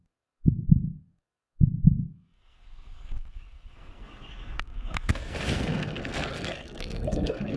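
Three slow, deep heartbeat thumps with silence between them, then a rush of air and a splash as the dive goes into the pool, giving way to underwater bubbling and gurgling.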